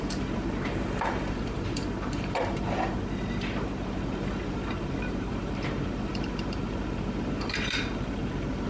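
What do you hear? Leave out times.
Dishes and serving utensils clinking now and then, about six short sharp clinks spread out, as food is plated. A steady low hum runs underneath.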